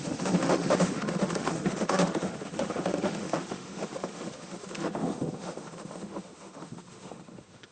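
DN iceboat's steel runners scraping and chattering over snow-covered lake ice, with many sharp knocks and wind buffeting the microphone. The sound fades steadily over the last few seconds as the boat slows.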